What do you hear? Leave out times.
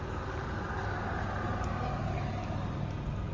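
A passing vehicle.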